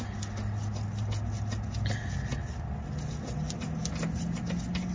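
Small clicks and scrapes of a 14 mm wrench being fitted to a rear brake caliper bolt. They run over a steady low hum that steps up in pitch about halfway through.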